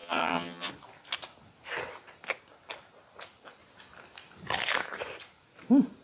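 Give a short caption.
Close-up sounds of two people eating spicy chicken curry and rice by hand: wet chewing, lip smacking and biting, with scattered small clicks.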